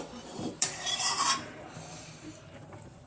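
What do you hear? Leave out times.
A metal spatula scraping against a steel pan in three short strokes.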